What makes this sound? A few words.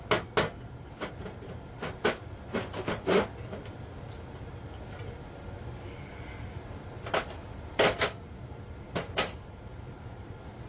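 hammer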